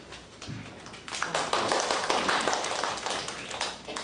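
A roomful of people applauding. The clapping starts about one and a half seconds in and fades near the end, marking the close of a speaker's talk.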